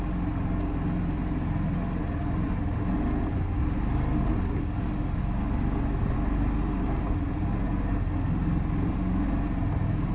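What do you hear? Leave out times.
Can-Am Defender HD10 side-by-side's Rotax V-twin engine running steadily under way, a continuous low drone with no big changes in speed.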